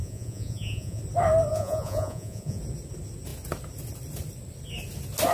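A sharp knock near the end as the long trapping pole and trap are worked down through the tree branches, with a lighter click before it. About one and a half seconds in, a short wavering bird call. A steady low rumble runs under everything.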